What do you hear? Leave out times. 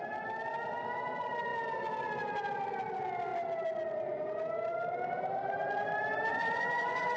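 Civil-defence air-raid siren wailing.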